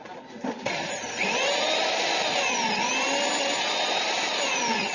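Prestige mixer grinder's motor switched on about half a second in, spinning up to a steady high whine, running unloaded with no jar fitted. Its pitch dips briefly in the middle, and near the end it is switched off and winds down with a falling whine.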